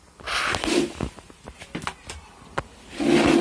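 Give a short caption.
Handling noise and footsteps as a hand-held device is carried.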